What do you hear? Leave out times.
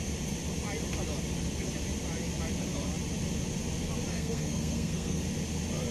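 Shuttle bus engine running with road noise inside the moving bus cabin: a steady, loud low drone.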